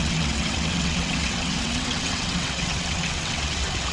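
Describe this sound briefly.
Garden pond waterfall splashing steadily over rocks.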